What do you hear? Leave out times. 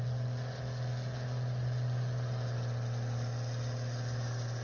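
Tractor diesel engines running at idle, a steady low drone, with a voice over a loudspeaker faintly behind it.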